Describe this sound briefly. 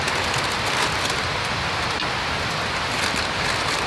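A few light clinks and knocks of small hard objects being handled: one sharp click.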